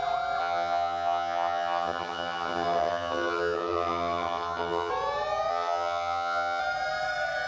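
Several fire engine sirens sounding at once, their wails overlapping as they rise and fall in pitch. For a couple of seconds near the start one of them switches to a fast yelp of quick repeated sweeps.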